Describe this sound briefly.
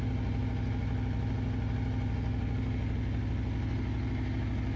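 Aprilia Tuono V4 Factory's V4 engine idling steadily.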